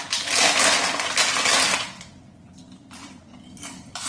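Crackling and crunching from Oreo-flavoured popcorn being taken from its packet and eaten. A dense crackle lasts about two seconds, then a few scattered crunches follow.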